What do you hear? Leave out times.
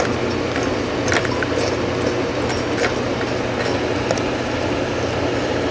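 Opened-up vintage hermetic refrigeration compressor running: a steady electric motor hum and mechanical running noise, with irregular sharp clicks and rattles from the exposed piston mechanism.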